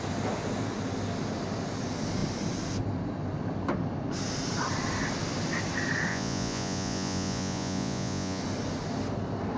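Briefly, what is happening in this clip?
Biesse Rover A CNC machining centre running with a loud, steady machine noise while its spindle head changes from a small saw blade to a large one.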